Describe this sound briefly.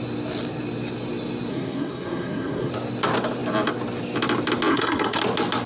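Kittens clambering on a plastic toy car.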